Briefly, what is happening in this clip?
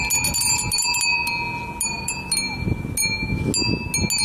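Japanese glass wind chimes (fūrin) tinkling.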